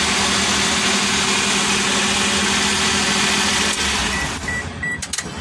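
Daihatsu Hijet's fuel-injected engine idling steadily, freshly tuned with its tappets adjusted and injectors cleaned, and running smoothly. The steady engine note drops away about three and a half seconds in, and three short high beeps follow.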